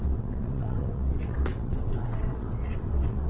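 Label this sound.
handling noise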